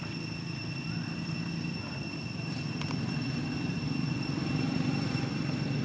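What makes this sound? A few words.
engine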